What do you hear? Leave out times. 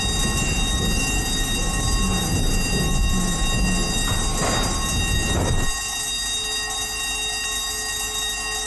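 Electric division bells ringing continuously, a steady high-pitched ring, signalling that a division vote has been called. There are a few faint knocks.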